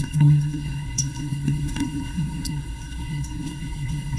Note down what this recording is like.
two small omnis in two empty bottles...rain is starting...